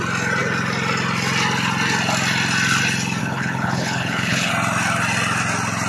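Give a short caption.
An engine idling steadily, a low even hum that does not change.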